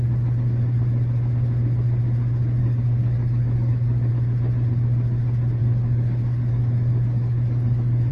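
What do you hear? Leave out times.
KitchenAid washing machine running, a steady low hum that holds an even level with no breaks or changes.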